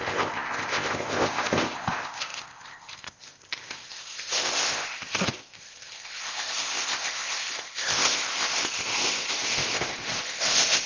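Plastic crinkling and rustling as a sack of rice is pushed and shuffled down into a large plastic bag. It comes in several long bouts, loudest in the second half.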